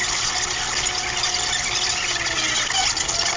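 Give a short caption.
Hewescraft 180 River Runner jet boat under way, powered by a 250 hp BRP Rotax jet: a steady rushing hiss of water and air past the hull, with a faint steady whine from the jet drive.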